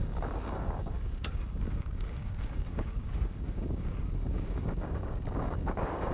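Wind buffeting the microphone of a mountain biker's first-person camera while riding a dirt singletrack: a steady low rumble with hissy gusts that come and go, and a few sharp ticks and rattles from the bike on the trail.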